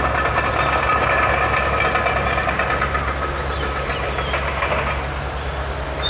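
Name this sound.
rumble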